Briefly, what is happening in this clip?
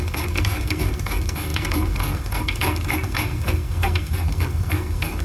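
A brass half-nut sleeve is spun by hand along a steel lathe lead screw, giving faint, irregular light clicks and ticks over a low steady hum. It threads on smoothly with very little play, the sign of a good thread fit.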